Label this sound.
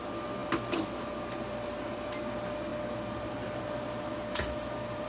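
computer case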